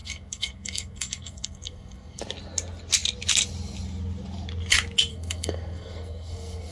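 Light metal clicks and ticks from a nut driver's steel shaft being turned and worked out of its threaded amber plastic handle, with two sharper clicks about five seconds in.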